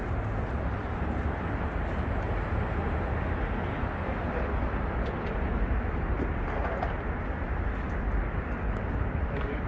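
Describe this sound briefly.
Steady city traffic noise from a busy multi-lane road below: a continuous low rumble of car engines and tyres.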